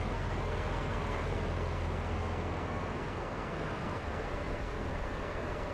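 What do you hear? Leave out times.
Two electric bathroom fan heaters running together with rain mixed in: a steady blowing hiss over a low hum. The hum slowly swells and eases again.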